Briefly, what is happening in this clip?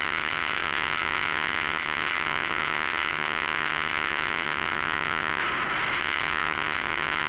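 Loud, steady engine and wind noise from a dirt-track speedway car, heard through its own onboard camera, with little change in pitch as the car runs at an easy pace off the track.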